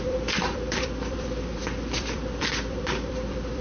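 A tarot deck being shuffled by hand: a series of short, sharp card clicks at irregular intervals, about seven in four seconds.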